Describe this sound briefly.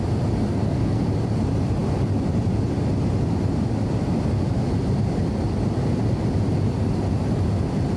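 Steady cabin noise of an Avro RJ100 descending on approach with its flaps extended: an even, deep rumble from its four Lycoming LF507 turbofans and the air rushing past the airframe, with a faint high whine over it.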